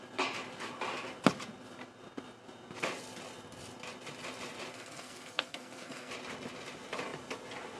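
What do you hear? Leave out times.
Handling of thin aluminium foil pie tins and bakery utensils: irregular crinkles, light clicks and knocks. A faint steady hum sits under it for part of the time.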